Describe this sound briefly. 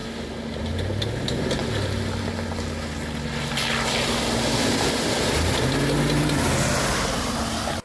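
Off-road 4x4 vehicle's engine running under load.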